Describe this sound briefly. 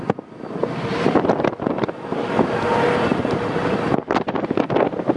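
Canadian Pacific diesel locomotives heading a loaded coal train past at slow speed, their engines running, with wind buffeting the microphone.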